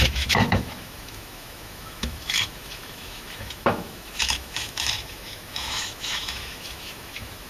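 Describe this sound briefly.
Kitchen knife cutting into a young yellowtail (inada) on a wooden cutting board during three-piece filleting. Faint scattered scrapes and crisp clicks of the blade through skin and bone.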